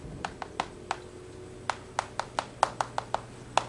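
Writing on a classroom board: a quick series of short, sharp taps as the strokes are made, with a pause of about a second near the middle.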